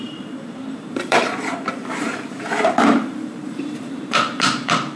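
Spoon scraping and knocking against a plastic idli mould as rava batter is spooned in, with a sharp knock about three seconds in. Near the end comes a quick run of light taps, about three a second, as the filled mould is tapped on the stone counter to let trapped air out of the batter.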